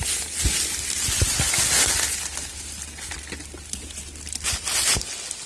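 Dry fallen leaves rustling and crackling as they are stepped on and pushed about by hand, in uneven bursts with a quieter stretch in the middle.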